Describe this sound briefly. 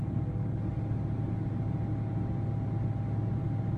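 Steady cabin drone of a Boeing 777-300ER in flight, heard inside the cabin: a low hum from the GE90 engines and airflow, with a thin steady whine over it.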